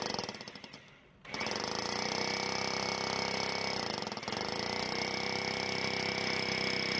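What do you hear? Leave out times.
Rotary hammer drill with a long 22 mm masonry bit.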